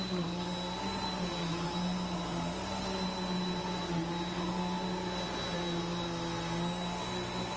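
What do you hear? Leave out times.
Upright vacuum cleaner running on carpet: a steady motor hum with a high whine above it, the pitch dipping briefly now and then.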